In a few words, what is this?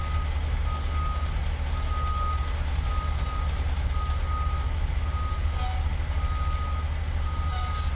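backup alarm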